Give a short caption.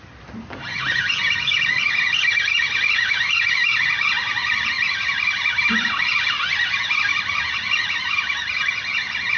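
Fishing reel on a sea rod being wound in with a fish on.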